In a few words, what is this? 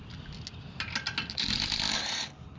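hand tools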